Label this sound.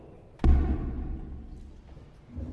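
thud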